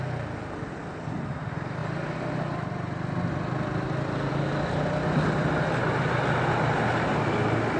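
Motorcycle engine running while riding on a highway, with wind and road noise and passing traffic, growing gradually louder.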